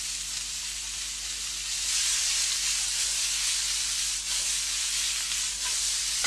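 A pork and vegetable stir-fry sizzling in a hot frying pan, the sizzle swelling louder about one and a half seconds in and easing off near the end, with a couple of light knocks just before it ends.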